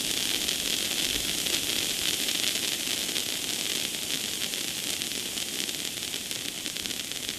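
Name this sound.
firework fountain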